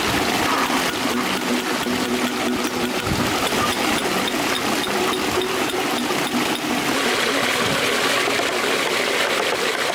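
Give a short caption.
A concrete poker vibrator's small motor running steadily with a fast, even rattling knock as the poker works concrete in the wooden formwork.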